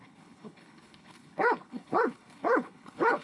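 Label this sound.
dog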